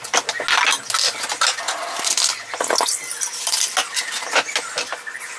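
Heavy sterling silver Bismarck chain bracelet jingling and clinking as it is handled: a quick, irregular run of sharp metallic clinks that thins out near the end.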